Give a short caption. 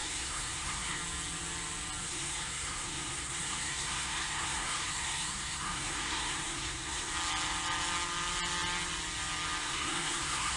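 DJI Matrice 100 quadcopter hovering, its four rotors giving a steady, many-toned buzz.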